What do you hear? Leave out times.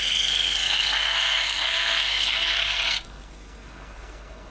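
Bosch rotating hot-air brush running as it curls a section of hair: a steady, high motor-and-fan whir whose pitch wavers slightly.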